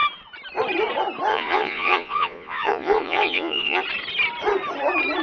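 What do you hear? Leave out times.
A clamour of overlapping animal calls, with dogs barking among them.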